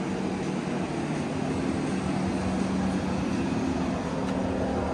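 A machine running steadily: an even rushing noise with a few steady low hum tones, no rhythm or change in pitch.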